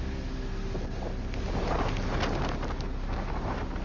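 Strong, gusty storm wind blowing through palm trees and buffeting the microphone, with a gust swelling about two seconds in.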